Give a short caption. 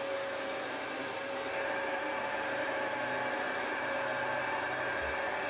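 Dyson DC01 dual-cyclone upright vacuum cleaner running with a steady motor whine as it is pushed over carpet.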